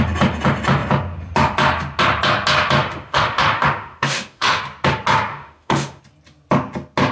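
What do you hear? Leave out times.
Chef's knife chopping roasted tomatoes, green chillies and garlic on a wooden board.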